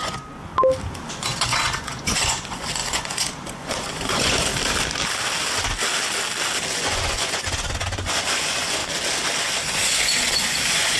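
A plastic zip-top bag crinkling and crackling as crisp Misura toast crackers are crushed into crumbs inside it. A single sharp clink sounds about half a second in.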